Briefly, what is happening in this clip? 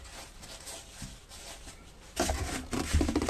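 Tabletop handling noises: a few light knocks of the wooden cane shaft being set down.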